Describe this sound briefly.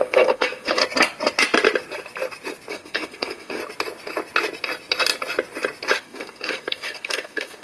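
Cast aluminium cover and small metal fittings clinking, knocking and scraping against a machined metal ring as they are handled and positioned by hand.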